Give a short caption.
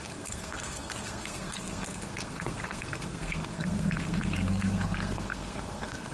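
A cat chewing and lapping wet flaked fish cat food from a plate.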